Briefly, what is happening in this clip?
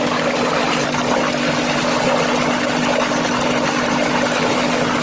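Heavy jet of water gushing from a pipe into a concrete tank, splashing steadily, with hands rinsing clay bowls in the stream. A steady hum runs underneath.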